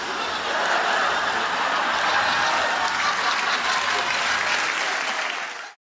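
Studio audience applauding steadily after a joke's punchline, cutting off suddenly near the end.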